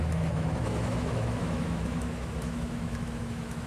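Steady low rumble of road traffic, slowly fading, with a few faint small clicks.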